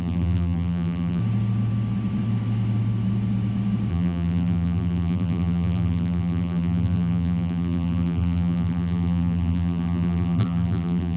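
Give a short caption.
Steady cabin drone of a Boeing 777-300ER in flight.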